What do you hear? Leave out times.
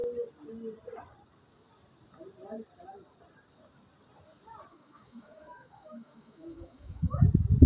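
Steady, high-pitched chirring of insects.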